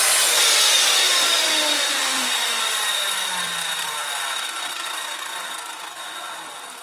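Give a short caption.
A few light knocks and rustles.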